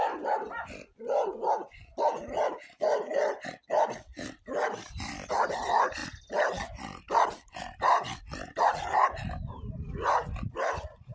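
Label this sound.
dog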